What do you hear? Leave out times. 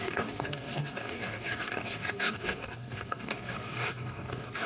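A small paperboard box of slate pencils being opened by hand: cardboard rubbing and scraping as the flap is pried open.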